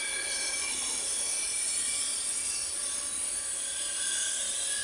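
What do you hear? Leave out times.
Steady high-pitched whine and hiss of a stone-cutting saw running in a marble factory, holding several thin tones without a break.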